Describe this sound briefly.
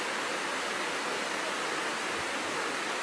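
Waterfall cascading over rocks into a stream: a steady, even rush of falling water.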